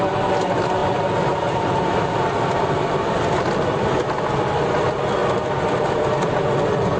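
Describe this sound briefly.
Single-engine propeller plane's engine and propeller heard from inside the cabin during landing and rollout: a loud, steady drone whose engine tones slowly fall in pitch as the plane slows.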